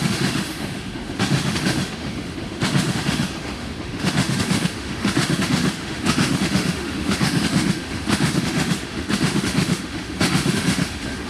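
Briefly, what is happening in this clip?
Freight train's tank cars and hopper rolling past close by, steel wheels clacking over rail joints in a repeating rhythm with a steady low rumble.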